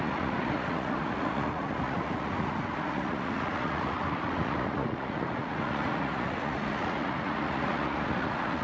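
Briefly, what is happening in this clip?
Steady traffic noise: an even, unbroken roar of passing vehicles, with no single event standing out.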